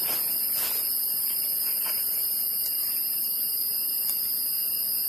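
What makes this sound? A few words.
insects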